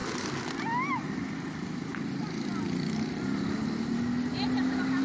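Outdoor crowd chatter with a motor vehicle going by, its low engine note rising slowly through the second half and loudest near the end. A few short high chirps come early on.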